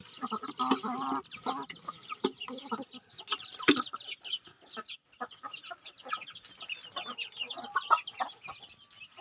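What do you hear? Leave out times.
Domestic chickens clucking as they crowd round feed.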